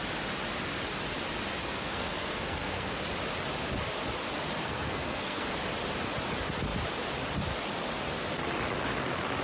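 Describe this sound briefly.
Steady rain falling on wet roads and roadside trees, an even hiss with no pauses.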